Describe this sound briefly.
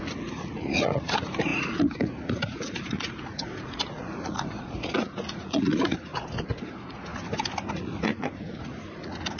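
Irregular metallic clicks, clinks and light scrapes of hand tools and parts being handled in a truck's engine bay.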